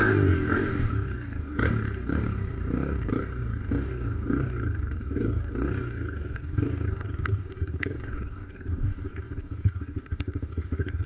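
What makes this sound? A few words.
ATV engine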